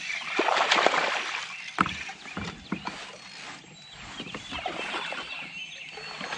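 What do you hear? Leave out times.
Birds chirping.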